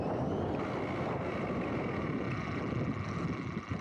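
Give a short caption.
RC car driving fast over pavement and dirt, heard from a camera riding on the car.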